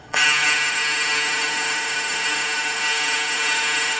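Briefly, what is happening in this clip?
AC TIG welding arc on aluminium.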